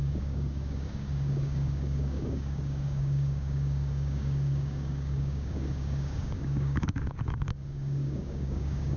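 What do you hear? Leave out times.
Passenger ferry's engines running with a steady, deep drone, with water rushing in the wake and wind buffeting the microphone.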